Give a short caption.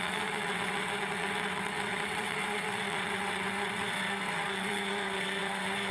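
Quadcopter's brushless outrunner motors and propellers, heard from on board, droning steadily in flight as a cluster of steady tones over a rushing hiss.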